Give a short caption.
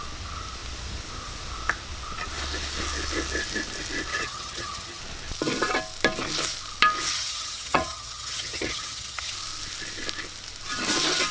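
Sliced onions, chillies and powdered spices sizzling in hot oil in a black pan.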